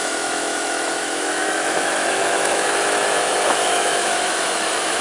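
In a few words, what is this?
scooter engine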